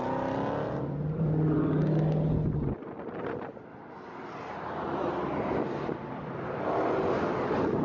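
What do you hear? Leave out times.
Car engine revving, its pitch dipping and climbing.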